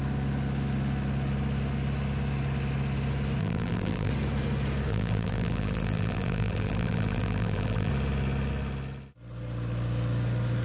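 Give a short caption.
Compact diesel tractor's engine running steadily under way, heard close from the driver's seat.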